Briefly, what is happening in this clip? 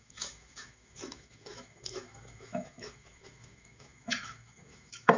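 Crisp lettuce leaves rustling and crinkling as they are handled and folded into wraps, with light clicks of chopsticks picking at fish.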